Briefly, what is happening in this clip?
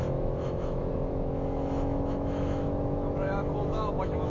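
BMW M4's twin-turbo straight-six engine heard from inside the cabin under hard acceleration on a race track.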